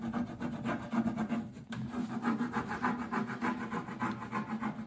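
A hand rubbing briskly back and forth over the plastic backing sheet of a rub-on transfer laid on a tin sap bucket, burnishing the image onto the metal: a quick run of short scratchy rubbing strokes.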